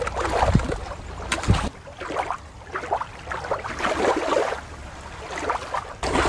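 Shallow stream water lapping and splashing around a toy shark held in it, with a steady low rumble. About one and a half seconds in it gives way to a quieter, crackly, bubbling underwater sound, and the stream water returns near the end.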